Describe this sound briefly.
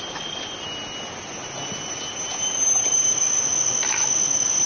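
Rainforest insect chorus: a steady, high-pitched buzz of several overlapping tones held without a break.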